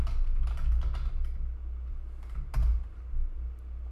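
Computer keyboard being typed on: a quick run of keystrokes, then a few scattered single keys, one louder key strike a little before three seconds in.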